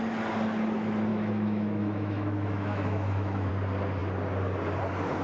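Boeing 737's CFM56 jet engines running as the airliner rolls along the runway: a steady low drone over a broad rush of noise, its pitch easing down slightly.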